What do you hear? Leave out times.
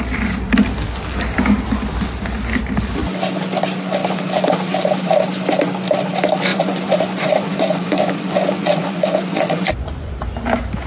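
Chopped noni leaves and brown sugar being mixed by hand in a large jar: soft rustling and crackling of the leaves with small irregular clicks.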